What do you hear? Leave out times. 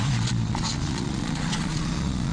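Scrapes and knocks of a handheld camera being handled and set down on deck stairs.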